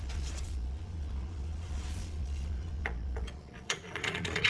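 A steady low hum that cuts off about three and a half seconds in, then several metal clinks and knocks as parts of the drill's disc opener are handled.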